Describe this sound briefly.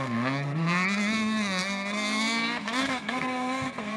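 Rally car accelerating hard out of a tight bend, the engine revving up and dropping back several times as it shifts through the gears.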